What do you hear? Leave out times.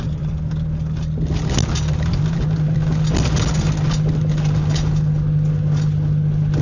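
Car engine and road noise heard from inside a moving car.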